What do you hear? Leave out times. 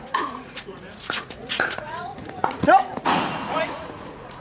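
Pickleball paddles hitting a hard plastic ball, repeated sharp pocks at irregular intervals through the rally. Spectators murmur and chat in the background.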